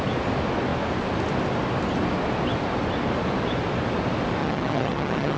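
Steady rushing of Victoria Falls, a constant even noise of heavy falling water that holds the same level throughout.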